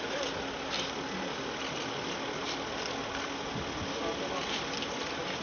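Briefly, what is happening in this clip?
Outdoor street background: a steady vehicle engine hum under indistinct voices of a small gathering, with scattered short clicks.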